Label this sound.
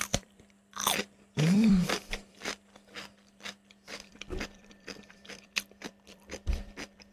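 chewing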